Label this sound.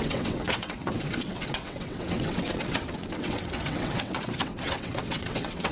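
mahjong tiles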